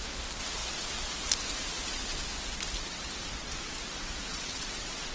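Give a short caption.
Heavy rain falling steadily, with a low rumble underneath and a few sharp taps of drops landing close by.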